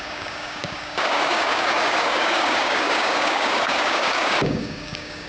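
Small stony stream running, a steady rush of water that starts abruptly about a second in and stops abruptly after about three and a half seconds.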